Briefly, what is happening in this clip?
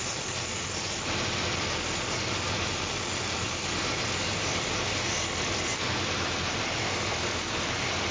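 Last-making belt sander running, its 3-inch-wide 24-grit belt grinding a wooden shoe last held against the drum: a steady motor hum under a coarse sanding hiss that swells and fades repeatedly as the last is pressed on and eased off.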